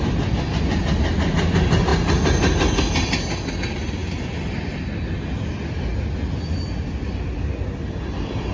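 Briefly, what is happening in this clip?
Freight cars of a Norfolk Southern train rolling steadily past: tank cars, boxcars and covered hoppers, a continuous rumble of steel wheels on rail.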